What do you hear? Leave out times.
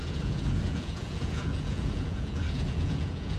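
R46 subway car running along the track.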